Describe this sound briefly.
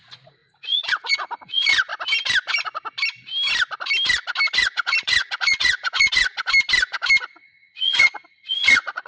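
Grey francolins calling: a long run of loud, harsh, rapidly repeated notes.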